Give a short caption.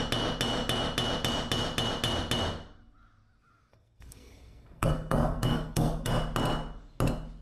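A hammer rapidly tapping steel parts on an anvil, in runs of quick strikes with a metallic ring.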